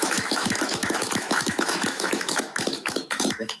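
Applause from a small group: quick, irregular hand claps that die away about three and a half seconds in.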